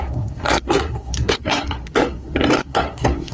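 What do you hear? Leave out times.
A block of dry white chalk being bitten and chewed close to the microphone.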